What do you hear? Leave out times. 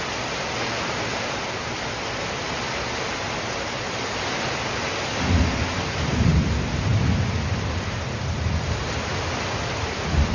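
Steady heavy rain with thunder.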